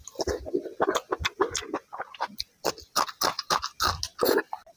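Close-miked open-mouthed chewing of a mouthful of rice and fish curry: a quick run of smacking clicks, loudest and densest from about three to four and a half seconds in.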